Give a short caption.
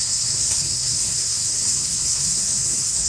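Steady high-pitched drone of an insect chorus.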